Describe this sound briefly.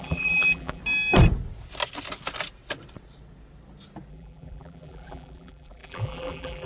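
A car's warning chime beeps evenly among door knocks.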